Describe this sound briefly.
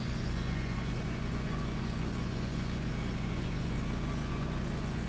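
Wood-Mizer LT15GO sawmill's 25 HP Kohler engine idling.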